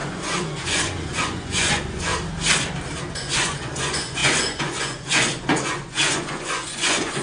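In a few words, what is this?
wood shaving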